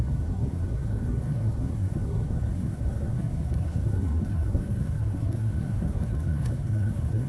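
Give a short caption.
Boeing 737-800's CFM56-7B turbofan engines at climb thrust just after takeoff, heard inside the cabin over the wing: a loud, steady deep rumble with a thin steady whine above it.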